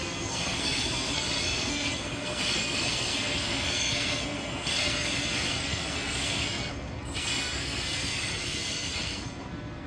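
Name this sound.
electric train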